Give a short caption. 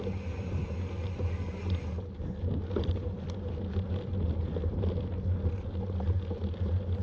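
Mountain bike riding down a dirt trail, heard on the bike-mounted action camera's microphone: steady wind buffeting and tyre rumble, with rattles and knocks as the bike goes over bumps.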